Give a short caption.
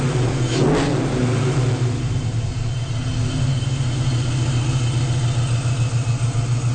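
Dodge Challenger R/T's 5.7-litre Gen III Hemi V8 idling just after being started on a newly fitted Holley Sniper fabricated sheet-metal intake manifold.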